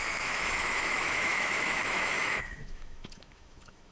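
Long draw on a vape with a single-coil rebuildable atomizer: a steady hiss of air and sizzling coil with a thin, high whistle, lasting about two and a half seconds and then stopping suddenly. A few faint clicks follow.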